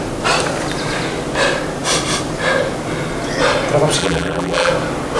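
A weightlifter taking a series of short, forceful breaths, roughly one a second, while setting up for a near-maximal clean and jerk.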